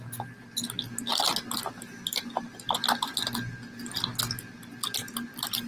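Scissors cutting through a plastic grain spawn bag, with the plastic crinkling: a string of irregular snips and crackles.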